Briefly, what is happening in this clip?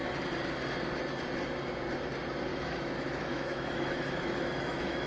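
Electric stand mixer running steadily, beating flour into butter-and-sugar cookie dough, with a constant motor hum.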